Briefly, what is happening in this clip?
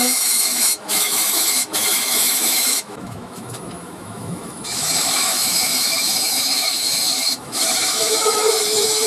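Turning tool cutting into a spinning mulberry bowl blank on a wood lathe: a steady hissing, scraping cut as shavings fly.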